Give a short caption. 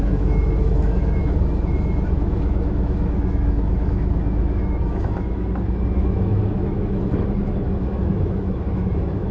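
Hino Profia truck running along the road, heard inside its cab.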